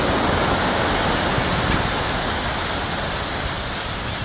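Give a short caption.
Gentle surf washing onto a flat sandy beach.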